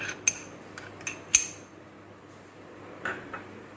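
Metal spoon clinking against a small ceramic cup and a glass mixing bowl as paste is scooped and tipped in. A handful of sharp clinks, the loudest about one and a half seconds in.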